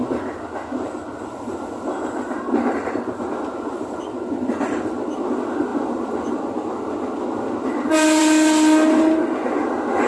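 An ex-JR 205 series electric commuter train running, heard from the driver's cab, with a steady rumble and occasional wheel knocks over rail joints. Its horn sounds for about a second about two-thirds of the way in, and again near the end.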